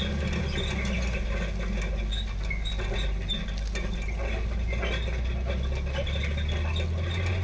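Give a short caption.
Tillage implement's discs, shanks and harrow chains dragging through soil and corn-stalk residue behind a tractor: a steady low drone with metal scraping and clatter.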